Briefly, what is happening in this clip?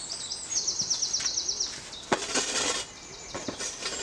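A spade digging into rocky, stony soil: irregular sharp strikes and scrapes of the metal blade against stones and earth. Songbirds sing behind it in quick, repeated trilled phrases.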